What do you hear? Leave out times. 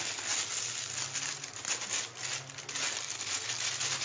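Clear plastic bag crinkling and rustling as it is handled and opened, a continuous crackle of many small clicks.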